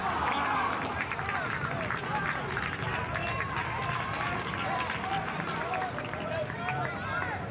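Several overlapping voices shouting and calling out during a soccer game, none of them clear enough to make out, over a steady low background rumble.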